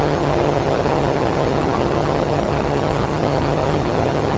Barwiny, Ruiny - House ruins outside, far from village
13 October 2009, ~15:00